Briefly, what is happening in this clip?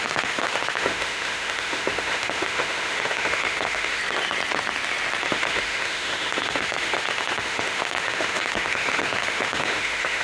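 Frogs croaking by the water.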